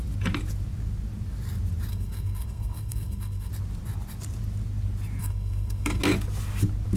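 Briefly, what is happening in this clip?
Fibreglass exhaust heat-wrap tape being handled, pulled from the roll and cut with scissors: scratchy rubbing and rasping.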